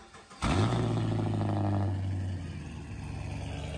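Chevrolet Camaro SS's 6.2-litre V8 cold-started: it catches about half a second in with a sudden loud flare, then settles a little after a couple of seconds into a steady, fast cold idle.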